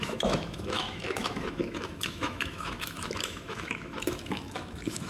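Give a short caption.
Eating and tableware sounds at a meal: chopsticks and metal utensils clicking against ceramic bowls and plates, with chewing and slurping.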